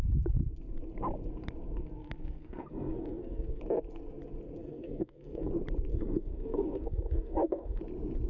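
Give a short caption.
Muffled underwater sound from a camera held under the sea surface: a heavy low rumble of moving water with bubbling and many short knocks against the camera housing.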